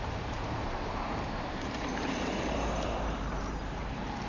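Steady rush of road and wind noise from a moving bicycle, with car traffic passing close by and a heavy low rumble.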